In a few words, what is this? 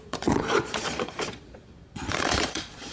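packing paper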